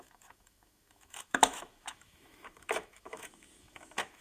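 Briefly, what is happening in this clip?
Scattered plastic clicks and knocks from handling the front panel of a Mitsubishi Electric LN Hero wall-mounted heat pump indoor unit and setting its support hook.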